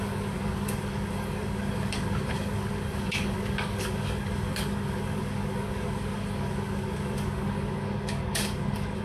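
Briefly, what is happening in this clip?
Sauce simmering in a pan on a gas hob as single cream is poured in and stirred, over a steady low hum. A few light, sharp taps of the spatula and cream bottle against the pan.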